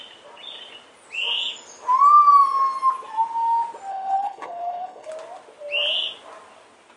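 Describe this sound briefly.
A potoo singing.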